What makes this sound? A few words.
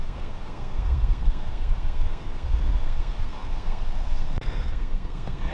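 wind, whispering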